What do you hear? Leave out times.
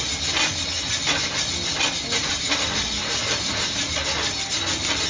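Coffee beans tumbling and rattling inside a homemade stainless-steel drum roaster as the drum turns: a dense, steady run of small clicks over a continuous hiss.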